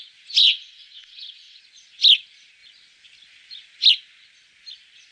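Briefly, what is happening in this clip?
Eurasian tree sparrow chirping.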